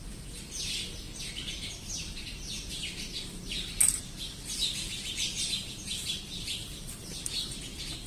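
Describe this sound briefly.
Small birds chirping continuously in quick, short notes.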